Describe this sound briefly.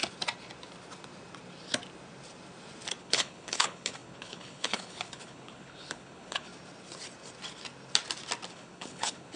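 Paper tarot cards being handled and laid down on a wooden tabletop, making a quiet run of irregular sharp clicks and snaps.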